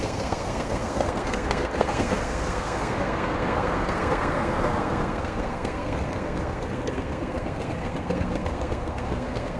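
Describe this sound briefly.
Steady city-street din of road traffic and trains running on the elevated railway line.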